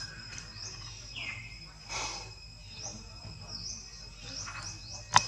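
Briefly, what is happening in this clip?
Outdoor ambience of small birds chirping over and over, with a steady high insect drone underneath.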